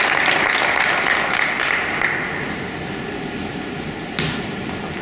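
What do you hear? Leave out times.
Audience applauding in two bursts.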